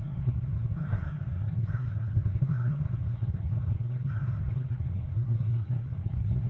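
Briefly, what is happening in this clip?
A steady low rumble on the outdoor nest-camera microphone, with a bird's short harsh calls over it in twos and threes.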